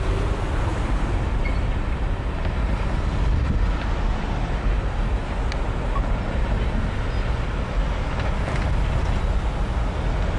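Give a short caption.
Freight train's boxcars rolling past on steel wheels.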